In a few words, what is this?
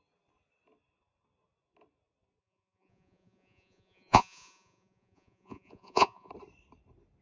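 air rifle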